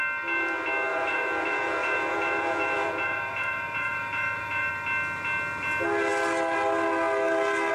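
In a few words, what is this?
train horn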